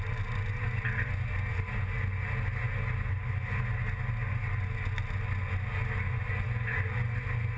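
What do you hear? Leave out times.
A loud, steady engine drone with a constant low hum that holds one pitch throughout.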